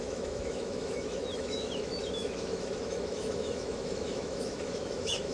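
Steady mechanical droning noise with a low rumble, and a few faint high bird chirps over it.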